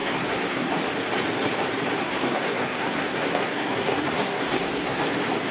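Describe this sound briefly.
Steady rain falling on wet ground and surfaces: an even hiss scattered with small drop ticks.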